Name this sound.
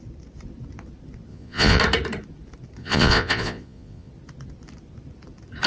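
Stirling engine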